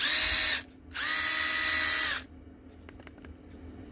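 Makita 18V LXT cordless impact driver, powered by a Parkside X20 battery through an adapter, spinning freely with no load. It gives two trigger pulls: a short burst, then a longer run of about a second and a half. Each time the motor whines up to speed and winds down when released.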